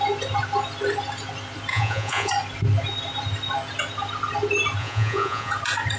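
Light clicks and taps of plastic as the Asus X540U laptop's palmrest and keyboard frame are handled and fitted, with two sharper clicks, about two seconds in and near the end.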